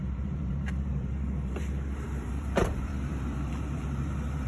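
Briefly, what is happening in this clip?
Ford Excursion's 6.8-litre V10 petrol engine idling steadily, with a few sharp clicks and knocks from doors and trim being handled; one knock late on stands out as the loudest.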